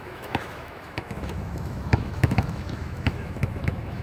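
Hockey stick blade knocking an inline hockey ball while stickhandling: sharp, irregular knocks about two or three a second, over the low rumble of inline skate wheels rolling on asphalt that sets in about a second in.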